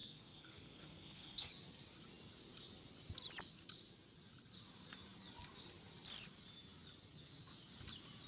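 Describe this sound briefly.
Female white-eye (pleci) calling.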